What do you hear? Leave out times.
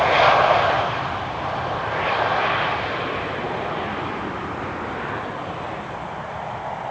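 Boeing 737-400's CFM56-3 turbofan engines on final approach, passing low overhead with the gear down.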